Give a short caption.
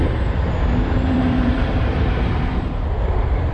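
Steady highway-speed vehicle noise: engine and road rumble from a Peterbilt 389 semi truck cruising close by, with engine tones that shift up and down in pitch now and then.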